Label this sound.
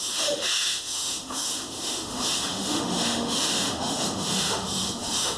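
scrubbing brush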